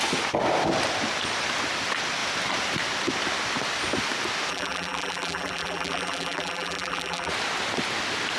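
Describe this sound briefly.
Rainforest ambience.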